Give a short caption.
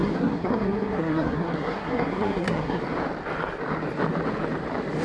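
Fat bike riding along a forest trail: a continuous rumble and rattle from the wide tyres rolling over the ground and the bike shaking over the bumps.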